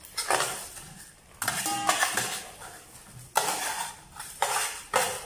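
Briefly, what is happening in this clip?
Plastic bag of dry beaten rice flakes (avil) crinkling as the flakes are poured into glass dessert cups, in several separate bursts with light glass clinks.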